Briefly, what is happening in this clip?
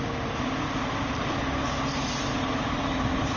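Fire truck diesel engines running as the apparatus pull out.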